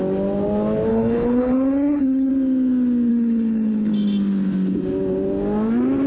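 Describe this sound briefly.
Kawasaki Z900's inline-four engine running hard under changing throttle, its pitch rising and falling again and again.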